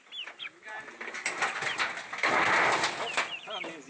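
Chickens calling with short, falling notes, and a loud burst of rustling noise about two and a half seconds in.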